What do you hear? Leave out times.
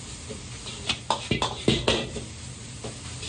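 Metal ladle clanking and scraping against a wok as egg fried rice is stir-fried and tossed, with the rice sizzling.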